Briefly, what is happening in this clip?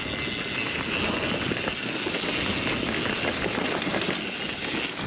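Mountain bike riding down a woodland dirt trail: a steady rush of tyre noise over dirt and roots, with frequent clicks and knocks from the chain and frame rattling over bumps.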